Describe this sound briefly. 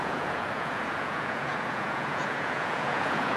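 Road traffic in a slow-moving motorway jam: a steady wash of engine and tyre noise.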